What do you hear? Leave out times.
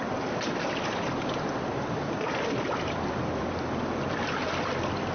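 Hands splashing and sloshing in shallow muddy water, with many short splashes over a steady background rush.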